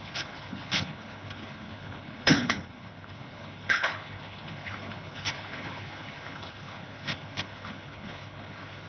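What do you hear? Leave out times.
Onion and sliced boiled eggs frying in hot oil in a wok, a steady sizzling crackle as a silicone spatula stirs them.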